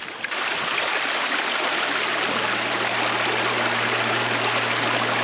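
Creek water running over rocks in a steady rush, which grows louder about half a second in.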